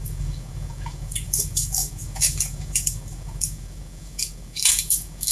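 Shears snipping and cracking through snow crab leg shells: a scatter of small clicks and crunches, the loudest near the end.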